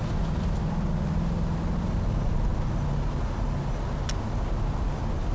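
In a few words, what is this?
car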